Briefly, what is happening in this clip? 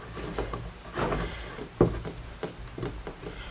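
Handling noise as a refrigerant hose's brass fitting is fitted and threaded onto an A/C manifold gauge set port: scattered light clicks and rubbing.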